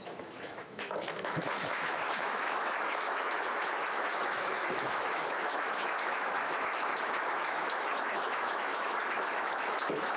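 Audience applauding. The clapping swells in about half a second in, holds steady, then drops away near the end.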